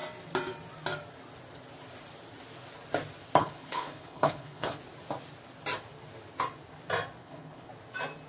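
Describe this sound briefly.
Sliced onions sizzling in hot oil in a metal kadai as a metal spatula stirs them, knocking and scraping against the pan at an irregular pace.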